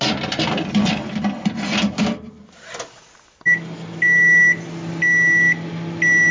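A pan of pizza clatters and scrapes as it is handled and slid into a Samsung microwave oven. About three and a half seconds in there is a click, and the microwave starts running with a steady hum. Over the hum it gives a short beep and then three longer high beeps about a second apart as its control-panel buttons are pressed.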